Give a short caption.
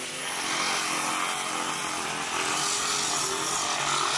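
Corded electric disc sander running steadily with its pad pressed against pool plaster, sanding down the peeling surface.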